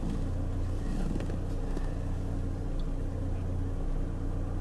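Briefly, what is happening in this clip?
Car driving, heard from inside the cabin.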